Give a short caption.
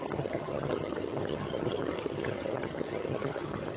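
Footsteps of someone walking on paving, with scattered sharp clicks and unclear voices in the background.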